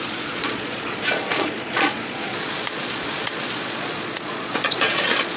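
Masala-coated raw banana slices sizzling steadily in hot oil on a flat iron griddle, nearly done. A steel spatula scrapes and clinks against the pan a few times as pieces are lifted out.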